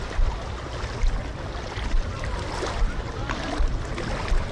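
Shallow sea water swishing and splashing around a person wading, with a dull low thud about once a second in step with the strides.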